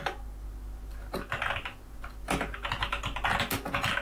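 Typing on a computer keyboard: runs of quick key clicks, with a pause of about a second near the start and a faster run in the second half.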